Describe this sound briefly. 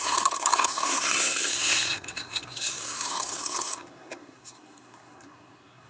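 Sanding a spinning dogwood bowl on a lathe.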